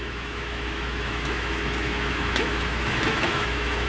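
Sewing thread stretched taut from a hand-held spool to a sewing machine being plucked and twanged: faint, with a few scattered light ticks over a low steady hum.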